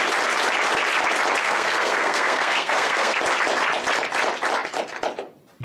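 Audience applauding, a dense patter of many hands clapping that thins out and dies away near the end, followed by a single thump just before the sound cuts off suddenly.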